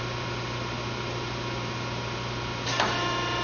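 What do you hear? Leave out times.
Pines I-Line CNC tube bender running with a steady hum.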